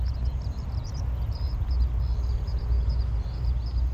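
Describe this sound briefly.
Many small birds chirping high and continuously over a loud, steady low rumble.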